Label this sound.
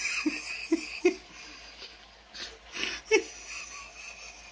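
laughter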